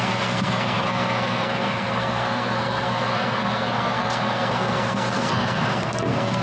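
Food dehydrator's fan running with a steady hum, with a few light clicks and knocks as its front door and trays are handled.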